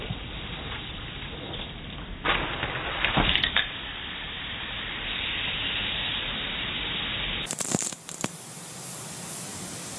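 Orbit 12-inch pop-up sprinkler with an MP 2000 rotator nozzle switched on and spraying: a hiss of water through the nozzle, with a few loud sputters about two to three seconds in, then a steady spray hiss.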